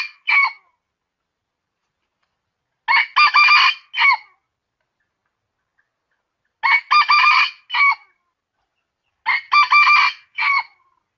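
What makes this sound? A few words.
junglefowl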